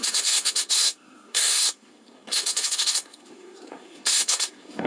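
Makita 18V cordless impact driver driving screws through a caster plate into a wooden pallet frame, in about four short bursts of rapid hammering with short pauses between them.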